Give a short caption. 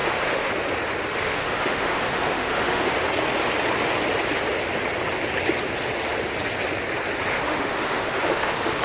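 Small sea waves washing and lapping over shoreline rocks, a steady, gently swelling wash.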